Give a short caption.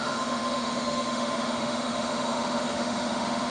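Bennet CG-14 rotary-table grinder running under power, its motors giving a steady electric hum and whine as the round table turns.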